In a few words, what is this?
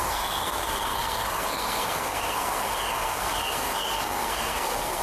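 bird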